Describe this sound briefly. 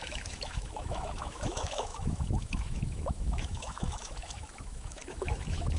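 Kayak paddling: a paddle dipping and splashing irregularly, with water dripping and wind rumbling on the microphone.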